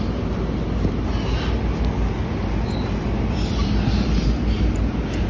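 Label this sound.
marmoset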